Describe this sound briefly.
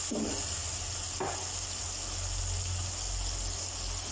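Tomato, garlic and green-chilli masala sizzling steadily in hot oil in a kadai as it is stirred.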